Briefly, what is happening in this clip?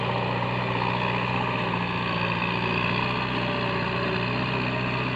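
Tractor engine running steadily under load as it pulls a disc implement through a flooded rice paddy.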